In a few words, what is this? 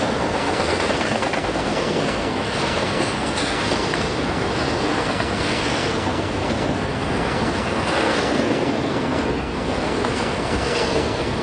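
freight train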